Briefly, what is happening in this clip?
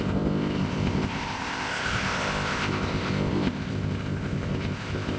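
Gradall telehandler's diesel engine running steadily.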